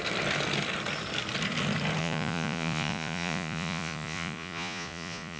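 Battery-powered Thomas & Friends TrackMaster Percy toy engine running along plastic track: its small electric motor and gears whir steadily, growing quieter toward the end.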